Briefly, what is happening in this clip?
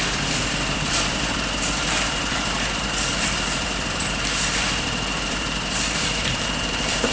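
Dump truck's diesel engine idling steadily.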